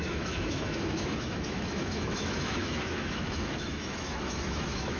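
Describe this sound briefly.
Norfolk Southern mixed freight train's cars rolling through a grade crossing with a steady rumble and clickety-clack of wheels over the rails. The crossing bells ring in a fast, even rhythm throughout.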